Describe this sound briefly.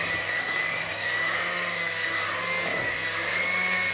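Kenwood electric hand mixer running steadily, its twin beaters whisking thick brownie batter in a glass bowl. The motor gives a steady high whine that wavers slightly in pitch.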